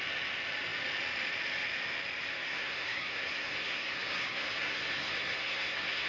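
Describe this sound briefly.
Countertop electric blender motor running steadily, blending a milk drink.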